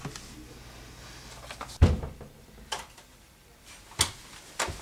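A door kicked open with one heavy bang about two seconds in, followed by a few lighter knocks.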